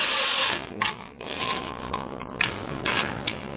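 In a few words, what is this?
electric screwdriver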